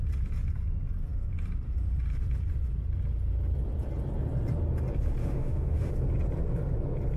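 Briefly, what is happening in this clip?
Airliner cabin noise as the jet rolls along the runway after landing: a loud, steady low rumble from the engines and the rolling aircraft.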